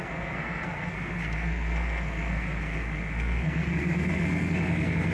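The 6.0-litre fuel-injected LS-family V8 of a 1967 Camaro runs steadily at low revs through a right turn. About three and a half seconds in it gets louder and rises slightly in pitch as the car picks up speed.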